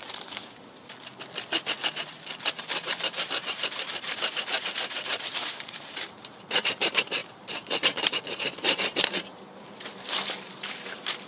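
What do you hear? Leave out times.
A large saw-backed survival knife scraping and sawing wood to shape bow-drill parts.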